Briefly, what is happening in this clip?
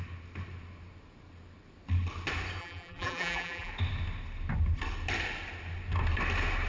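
Squash rally.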